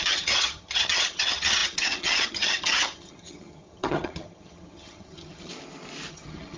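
Hand-twisted pepper mill grinding in a quick run of crunchy twists, about three a second for roughly three seconds. A single sharp thump follows about four seconds in.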